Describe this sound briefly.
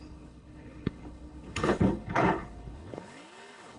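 Plastic refrigerator drawers being slid open and pushed shut, with two pairs of sharp scraping clunks.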